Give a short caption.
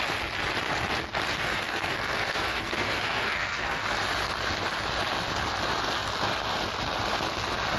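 Clear plastic wrapping crinkled and crumpled in the hands.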